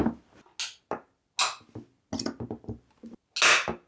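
Pulse spot welder firing through handheld copper probes to weld metal tabs onto new lithium-ion 18650 cells: a few sharp snapping cracks, the loudest near the end, with faint clicks of the probes being set in place between them.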